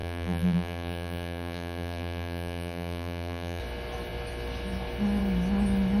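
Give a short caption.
Steady low electrical hum throughout.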